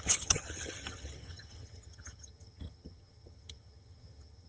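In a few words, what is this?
leaf litter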